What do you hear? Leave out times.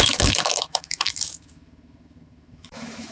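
Hard plastic toys cracking and crunching under a car tyre.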